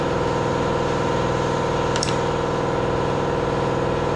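Steady machine hum of a running motor, made of several even, unchanging tones, with one brief light click about two seconds in.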